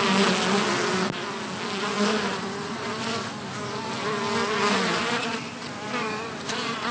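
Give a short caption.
Honeybees buzzing at a hive entrance as foragers fly in and out, the wing hum wavering in pitch and swelling and fading as single bees pass close.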